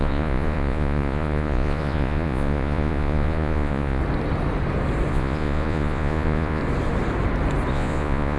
München-Flughafen, Germany - In the Square
In the Square
Munich International Airport (MUC), Oberding, Germany, 6 May 2014